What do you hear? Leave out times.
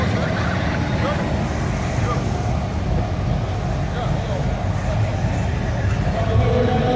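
Lowrider cars running on an indoor arena floor, a steady low engine din mixed with crowd chatter that echoes in a large hall.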